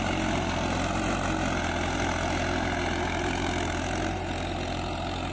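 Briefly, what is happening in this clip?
Mahindra Arjun 555 DI tractor's four-cylinder diesel engine running steadily under load while pulling a mouldboard plough.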